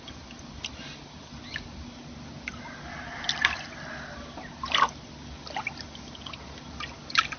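Water splashing and dripping as a hand scoops water from a tank and lets it run back through the fingers, in scattered drips and small splashes, the loudest about three, four and a half, and seven seconds in.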